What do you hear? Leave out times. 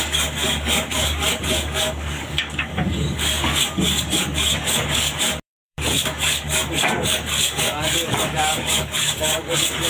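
Wooden deck planks being sawn by hand.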